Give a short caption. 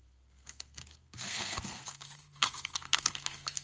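Paper wrapping being torn and peeled off the top of a small firework cake, with crinkling and handling of the cardboard box.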